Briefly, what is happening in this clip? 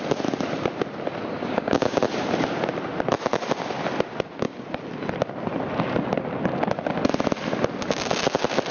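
Category II consumer fireworks going off in quick succession.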